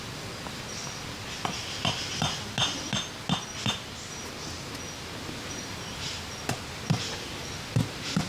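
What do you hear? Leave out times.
Wood being chopped or struck with a tool.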